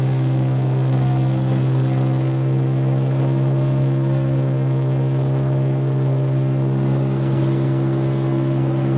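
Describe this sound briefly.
Cirrus light aircraft's piston engine and propeller droning steadily in flight, heard inside the cockpit at a constant power setting.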